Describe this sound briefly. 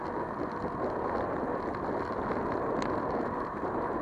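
Steady rolling noise and wind while riding a bicycle, with a few light clicks and rattles.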